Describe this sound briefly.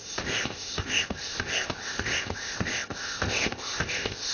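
Vinyl inflatable rooster pool toy being pumped up with a manual air pump.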